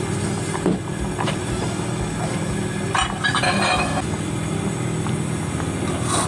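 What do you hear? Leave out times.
Metal ladle stirring a stainless steel pot of simmering coconut milk, knocking and scraping against the pot a handful of times over a steady low hum.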